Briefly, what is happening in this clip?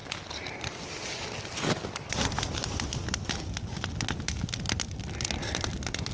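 Small wood campfire crackling, with irregular sharp pops and snaps.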